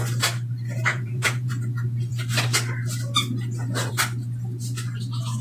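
Clean examination gloves being pulled onto the hands and adjusted: a string of short, sharp snaps and rustles, irregularly spaced, over a steady low hum.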